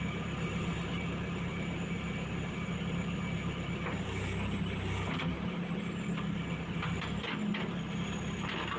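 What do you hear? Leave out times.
JCB backhoe loader's diesel engine running steadily with a steady high whine while the backhoe bucket digs.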